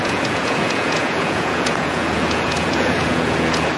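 A putter strikes a golf ball once, a light click about two seconds in, over a steady hiss of outdoor noise.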